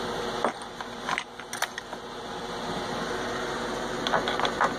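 Metal clinks and clacks of steel tool holders being handled and fitted onto a lathe's quick-change tool post: one sharp knock about half a second in, a few lighter ones after it, and a cluster near the end. A steady mechanical hum runs underneath.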